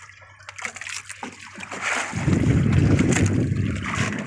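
Sea water sloshing and splashing against the hull of a small outrigger fishing boat. It is faint at first, then a louder, deeper rush of water comes in about halfway through.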